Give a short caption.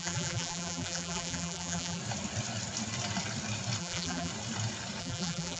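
Chicken pieces sizzling in a hot, lightly oiled pot: a steady crackling hiss.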